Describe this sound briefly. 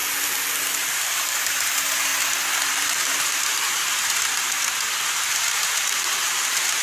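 A model train hauling blue 14-series coaches rolls along plastic viaduct track.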